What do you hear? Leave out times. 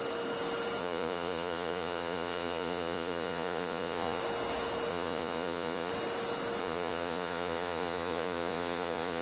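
JNR 485-series electric limited-express train easing up to a platform and standing with its equipment running: a loud, steady hum with a constant whine held at one pitch.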